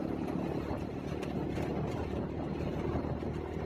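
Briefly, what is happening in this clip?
Motorcycle ride along a highway: wind buffeting the microphone and road noise.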